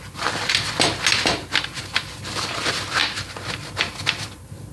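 Paper kitchen towel rustling and dabbing against a marinated beef roast as it is patted dry, with irregular soft taps and clicks, a cluster of sharper ones about a second in.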